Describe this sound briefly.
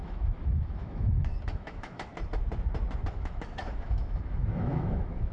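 Heavy diesel machinery, a Volvo excavator and wheel loader, running with a deep rumble, broken by three runs of rapid sharp clacks.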